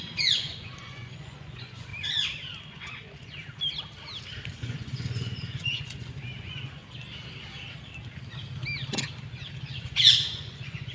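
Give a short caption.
Small birds chirping in short, sharp calls scattered irregularly, a few of them loud, over a steady low rumble.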